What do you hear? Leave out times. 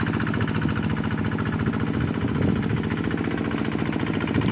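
Two-wheel hand tractor's single-cylinder diesel engine running steadily under load as it drags a tiller through flooded paddy mud. It grows gradually fainter over the stretch.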